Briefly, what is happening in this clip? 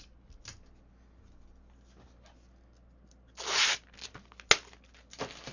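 Trading cards and their packaging being handled on a table.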